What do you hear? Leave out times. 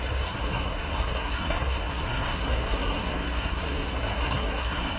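Motorcycle under way at a steady speed: an even, unbroken rush of engine, road and wind noise with a heavy low rumble and no change in level.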